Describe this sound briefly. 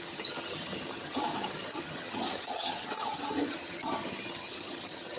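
Metal utensils clinking and scraping against an aluminium kadai, irregular and busiest early on and again later, as fried small fish are added to a mustard gravy and stirred. A faint steady sizzle of the gravy runs beneath.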